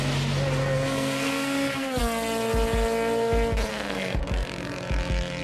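A car engine revving hard, its pitch holding and then dropping twice as it shifts up, with short low thumps under it in the second half.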